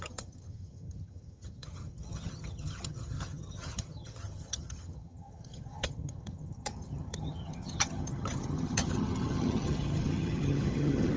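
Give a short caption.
Wood and charcoal crackling and knocking in a clay charcoal stove as lumps of charcoal are added to the burning sticks.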